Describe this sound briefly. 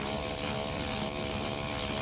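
Electric microneedling pen buzzing steadily as it is worked over the scalp, its pitch wavering slightly.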